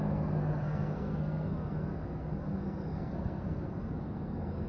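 Steady motor vehicle engine noise with a low hum that fades about three seconds in, over continuous road noise.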